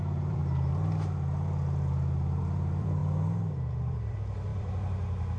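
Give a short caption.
Rock-crawling vehicle engines working under load on a steep rock climb, revving up and down as the throttle is worked.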